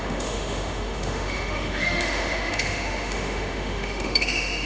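Badminton rackets striking a shuttlecock during a doubles rally: a few sharp, separate hits, with shoes squeaking briefly on the court floor, most plainly around the middle and again near the end.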